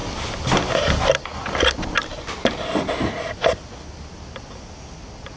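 Irregular knocks and clatters on wood inside a small wooden bird hide, a few of them sharp and loud, stopping about four seconds in; after that only faint ticks about once a second.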